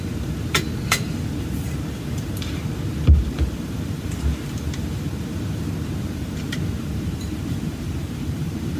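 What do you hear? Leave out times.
Scattered light clicks and taps of aluminum gun parts being handled and fitted by hand.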